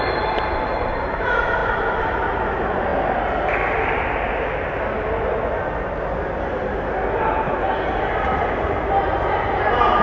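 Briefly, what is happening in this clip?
Steady echoing ambience of an indoor futsal hall during play: faint, distant voices of players and bystanders over a constant hall noise.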